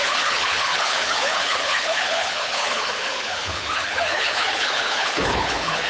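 Studio audience laughing, many voices at once, with a short low thump about five seconds in.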